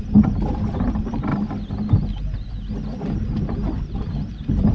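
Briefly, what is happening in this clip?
Steady low rumble of a small fishing boat at sea, broken by a few sharp knocks.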